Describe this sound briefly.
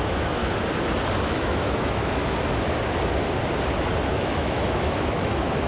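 River water rushing steadily over a low concrete weir: a loud, even roar of white water.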